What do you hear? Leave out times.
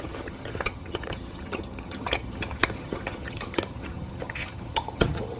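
A person chewing a mouthful of burger close to the microphone: a steady, irregular run of small mouth clicks and smacks.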